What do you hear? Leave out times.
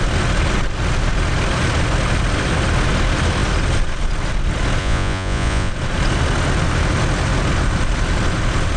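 Tractor diesel engines running steadily as the tractors pull mounted ploughs through the field.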